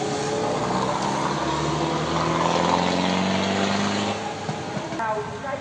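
Motorbike engine running on a busy street, its pitch slowly rising, with voices in the street noise. After about four seconds it gives way to quieter open-air background with one sharp click.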